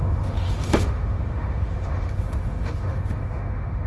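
Cardboard box and plastic and foam packing being handled as a car radio is unboxed, with a sharp click about a second in and a few lighter ticks, over a steady low rumble.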